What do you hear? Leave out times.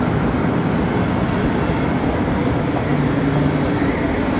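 Intercity passenger coaches rolling past, with a steady rumble of wheels on rail.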